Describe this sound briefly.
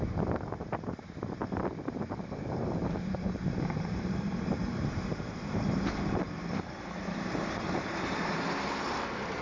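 Class 101 first-generation diesel multiple unit pulling away from a stand, its underfloor diesel engines working under load.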